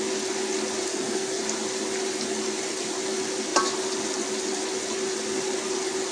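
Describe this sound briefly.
Steady sizzling of chopped onions frying in oil in a cooking pot, under a constant hum.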